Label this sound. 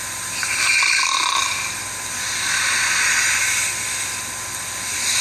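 breathing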